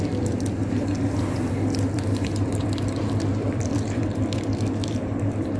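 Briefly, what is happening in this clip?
A cat chewing a cooked chicken wing, with many small, wet clicking bites, over a steady low hum.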